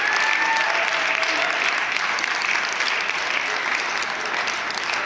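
Audience applauding, a dense steady clapping with a brief high call from someone in the crowd near the start, easing off slightly near the end.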